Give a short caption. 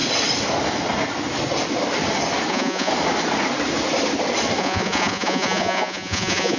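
KRL commuter electric multiple-unit train running past close by: a steady rumble of steel wheels on rail, with repeated clacks as the wheels cross rail joints.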